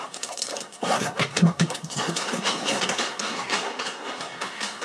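Large dogs eating dry kibble from stainless steel bowls: quick crunching and clinking of the bowls, with panting. The sound starts about a second in, and its loudest clatter comes around one and a half seconds in.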